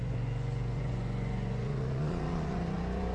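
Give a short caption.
Polaris RZR side-by-side's engine under load as it crawls up a steep, rutted dirt climb, revving up and down.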